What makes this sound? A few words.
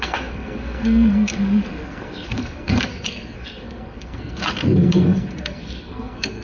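hand tools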